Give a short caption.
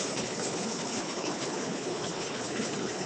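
Miniature steam engine running.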